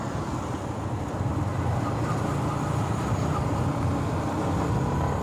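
Yamaha MT-15's single-cylinder engine running steadily in third gear while riding, under heavy wind rush on the microphone; its note rises slightly near the end.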